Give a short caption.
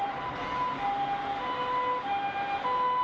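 Japanese ambulance two-tone siren sounding its "pee-po" call, alternating steadily between a high and a low tone, over road traffic.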